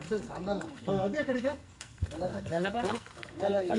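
Speech only: people talking in short bursts.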